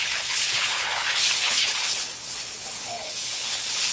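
Garden hose spraying a jet of water across grass: a steady hiss that swells and fades as the stream is moved about.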